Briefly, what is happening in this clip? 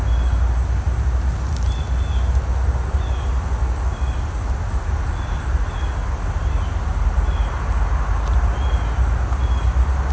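Outdoor ambience: short high insect chirps scattered irregularly throughout, over a steady low rumble.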